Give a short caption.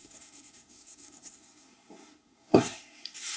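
A Scotch-Brite pad scrubbing the intake face of an aluminum cylinder head wet with engine degreaser: faint, steady rubbing and scratching with small ticks.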